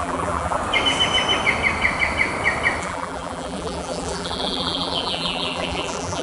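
Songbirds singing over steady outdoor background noise: a loud run of about a dozen quick repeated notes, about six a second, then a quieter, higher trill a couple of seconds later.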